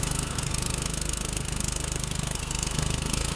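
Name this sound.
riding mower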